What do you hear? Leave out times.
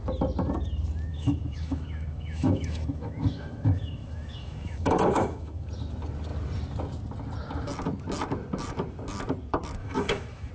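Metal clinks and knocks of hand tools and suspension hardware as a stabilizer end link bolt is fitted.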